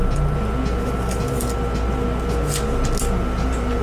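Light scattered ticks and rustles of trading cards being handled, slid out of a foil pack wrapper and turned over, over a faint steady hum.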